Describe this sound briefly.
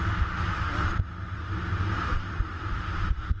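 2009 Yamaha YZ125 single-cylinder two-stroke engine ridden slowly, its revs rising and falling again and again with the throttle, over a heavy low rumble of wind on the helmet-camera microphone.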